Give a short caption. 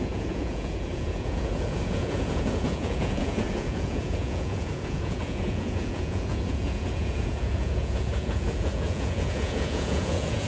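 A train rolling past, its wheels clattering steadily over the rail joints.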